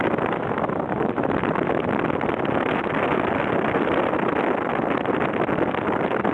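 Steady rushing noise on the open deck of a boat under way at sea: wind blowing across the microphone over the boat's running engine and passing water.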